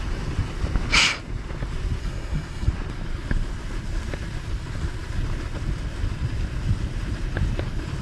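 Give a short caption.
Ski boat's inboard engine running steadily at towing speed, a steady hum with overtones over the wash of the wake.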